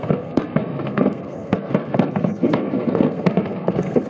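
Display fireworks going off: a rapid, irregular series of sharp bangs from bursting aerial shells, several a second, over a continuous crackle.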